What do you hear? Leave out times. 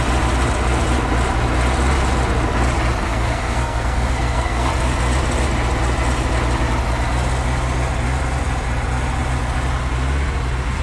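Glastron-Carlson CVX23 boat's engine idling steadily on its own fuel on its first run after fuel-system repairs.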